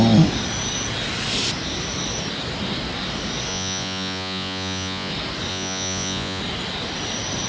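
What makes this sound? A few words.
dog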